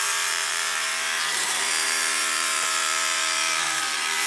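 Soda Can Robug toy's small electric motor spinning an off-centre quarter-circle weight, giving a steady, fairly loud electric buzz as it shakes the toy.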